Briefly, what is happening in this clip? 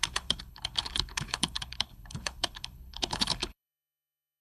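Rapid computer keyboard typing.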